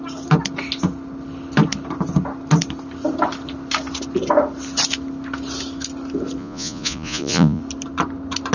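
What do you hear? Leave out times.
Dent-puller tools at work on a car door panel: a dense run of sharp metallic clicks and clinks as the welder tip tacks wavy wire to the panel and steel puller hooks clatter onto the wire, over a steady hum.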